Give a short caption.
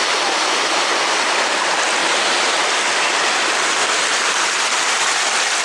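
River water rushing over rocks and small cascades.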